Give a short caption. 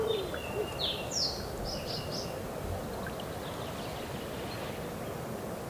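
Common ravens calling at a carcass.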